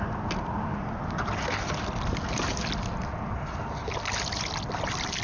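Small water splashes and sloshing at the side of a plastic kayak, with scattered light clicks, over a steady low wind rumble on the microphone.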